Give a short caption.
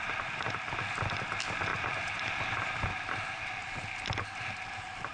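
Bicycle riding fast over a bumpy dirt forest trail: steady tyre and air noise with frequent small rattles and knocks as the bike jolts over the ground.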